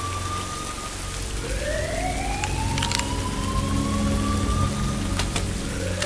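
A siren wailing in slow rising sweeps, each climbing in pitch over about three seconds before starting again low. Under it runs a steady rain-like hiss and a low hum, with a few faint clicks.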